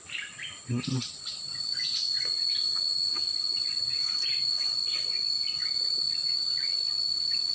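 A steady, high, unbroken insect trill starts about two seconds in and carries on, over another high insect drone and scattered short bird chirps in the forest undergrowth.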